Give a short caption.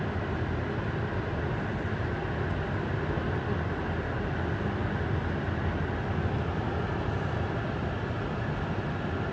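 Steady road noise of a car driving, tyres and engine heard from inside the cabin.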